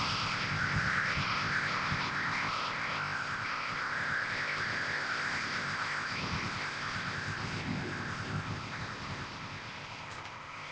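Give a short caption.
Motorcycle riding along: a BMW F700GS's parallel-twin engine running under way, under a steady rush of wind and road noise as picked up by a helmet-mounted camera.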